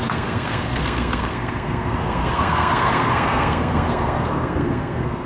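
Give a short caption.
A car passing.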